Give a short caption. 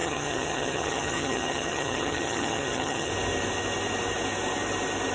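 iLife V55 Pro robot vacuum running: the steady hum of its suction fan and spinning brushes, with no change in level.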